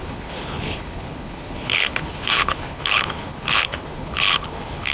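Fishing reel ratcheting in six short, evenly spaced bursts, with one sharp click near the start of them.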